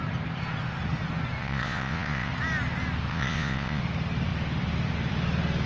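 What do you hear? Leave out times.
Radial engine of a Stinson SR-9E Reliant at take-off power, a steady low drone that grows gradually louder as the aircraft rolls toward the microphone and lifts off.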